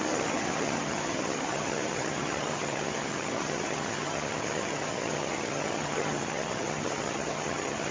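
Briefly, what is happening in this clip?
Waterfall rushing and splashing, a loud, steady roar of falling water with no break or change.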